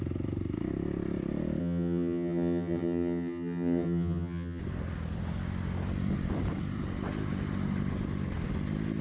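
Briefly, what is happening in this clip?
2007 Honda CRF four-stroke motocross bike with an Akrapovič dual exhaust, ridden hard on a dirt track: the engine revs up and drops back again and again through corners and straights.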